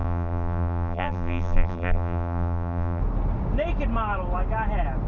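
Steady low rumble of engine and road noise inside the cab of a moving Ford van. A voice speaks briefly twice, once about a second in and again near the end.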